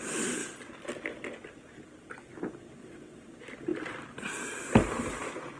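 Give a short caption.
A man drinking from a paper soft-drink cup: soft sips, swallows and breaths through the nose, with small mouth clicks.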